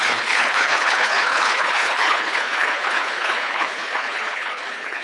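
Audience applauding, steady for most of the time and fading away near the end.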